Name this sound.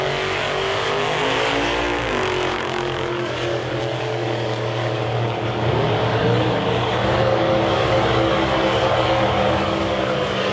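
race car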